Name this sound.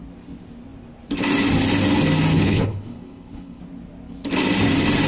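sewing machine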